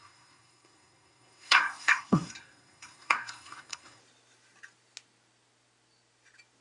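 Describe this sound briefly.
Metal monitor-stand parts clinking and knocking as they are handled and fitted together: the metal bracket against the silver metal stand base, in scattered bursts of clinks.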